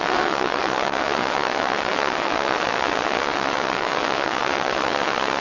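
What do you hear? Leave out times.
Steady rush of water during heavy rains: an even, unbroken noise that holds the same level throughout.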